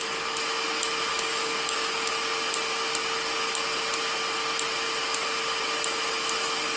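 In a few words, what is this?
computer mouse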